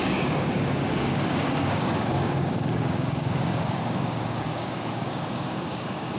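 Low, steady rumble of road traffic, slowly fading away.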